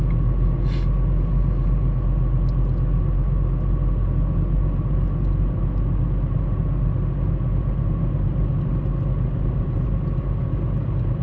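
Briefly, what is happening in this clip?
A car driving at steady speed on an open road, heard from inside the cabin: a constant low rumble of engine and tyre noise with a faint steady whine above it.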